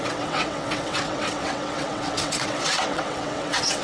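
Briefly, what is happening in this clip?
Scattered small plastic clicks and clacks of a floppy disk being handled and pushed into a bare floppy drive.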